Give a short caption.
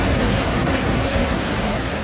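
Steady outdoor rushing noise that swells and eases slowly, with a few low bumps on the microphone.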